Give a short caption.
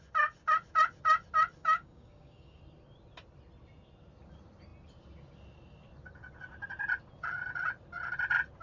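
Wild turkey calling in two loud runs of repeated notes, each starting with longer notes and quickening into short, sharp ones.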